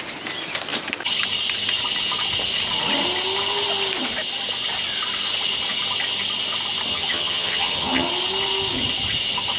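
Two drawn-out calls from cattle, each rising and falling, about five seconds apart, over a steady hiss.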